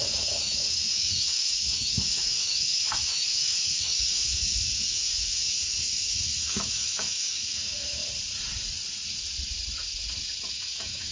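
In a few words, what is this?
insects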